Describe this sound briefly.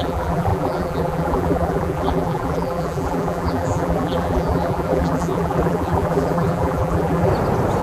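Outdoor ambience: a steady low background noise with small birds chirping briefly and often throughout.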